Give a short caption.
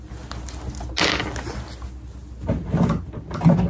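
Plastic fan grille of a ceiling cassette air conditioner being worked loose by hand.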